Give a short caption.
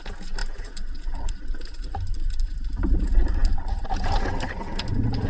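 Underwater ambience picked up through a camera housing: a constant crackle of small clicks, typical of the reef noise of snapping shrimp.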